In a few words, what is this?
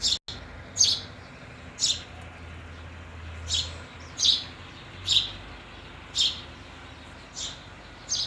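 sparrow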